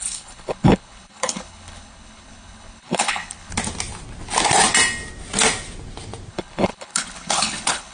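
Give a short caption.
Hands squeezing and kneading blue slime mixed with shaving foam, with a run of sharp crackles and pops.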